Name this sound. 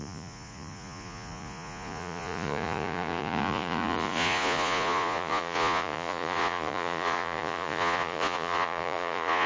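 train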